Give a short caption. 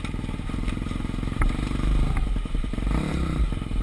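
Enduro dirt bike engine revving up and down as the bike is ridden over rough ground, with clattering knocks from the bike.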